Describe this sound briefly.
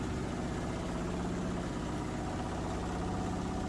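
Belt-driven cast-iron meat mincer running steadily under its motor while grinding meat: an even machine hum with no break.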